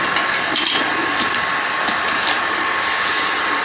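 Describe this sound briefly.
Motorised display turntable running with a faint, steady hum.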